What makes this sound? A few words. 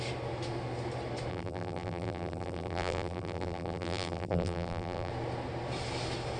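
air conditioner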